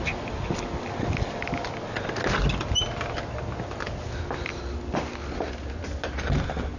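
Footsteps on concrete and a door being opened and closed, with scattered knocks and clunks; the loudest knock comes near the end.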